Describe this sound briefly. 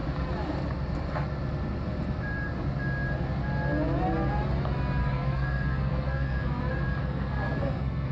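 Terex Fuchs MHL 340 material handler's diesel engine running steadily.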